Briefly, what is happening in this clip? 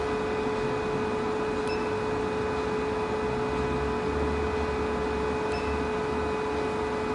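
808nm diode laser hair-removal machine running with a steady hum on one tone.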